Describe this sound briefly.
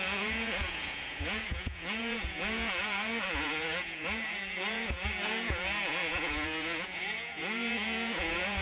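Honda CR125 two-stroke motocross engine revving hard and falling off again and again as the rider works the throttle and gears.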